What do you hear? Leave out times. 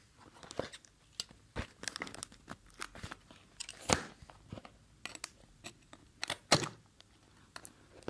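A knife cutting through packing tape on a small cardboard box, with the tape tearing and the cardboard crackling and scraping in irregular strokes.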